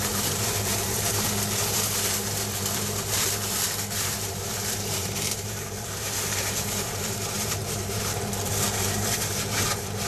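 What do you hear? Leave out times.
Plastic-gloved hands pressing and smoothing resin-wet fiberglass cloth, an irregular crinkling and rustling, over a steady low hum.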